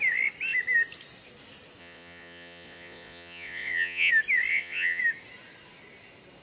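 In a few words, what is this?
bird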